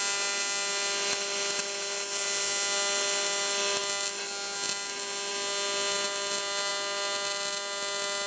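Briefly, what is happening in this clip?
AC TIG welding arc on aluminum, a steady electric buzz, welding a sleeve onto the broken aluminum throwout-bearing snout of a manual transmission case.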